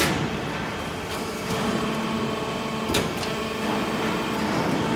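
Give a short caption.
Hydraulic steel-chip briquetting press running.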